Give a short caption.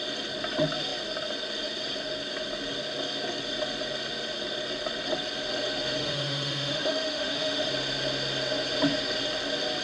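Off-road vehicle engine running at low, steady revs while driving through a waterlogged, muddy track, with slight rises and falls in pitch.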